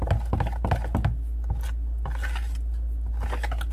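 A quick run of light clicks and taps from hands working dry seasoned batter mix in a plastic mixing bowl. They stop about one and a half seconds in, giving way to a few soft rustles, over a steady low hum.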